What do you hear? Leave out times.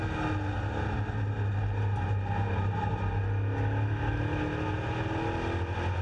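Street Stock race car's engine heard from inside the cockpit at race pace, its pitch climbing as it accelerates down each straight and dropping as the driver lifts for the turns, several times over, with a steady rush of wind and road noise underneath.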